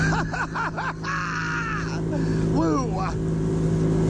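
Outboard motor of a small aluminium jon boat running steadily at cruising speed, its hum starting abruptly. A man whoops a few times over it.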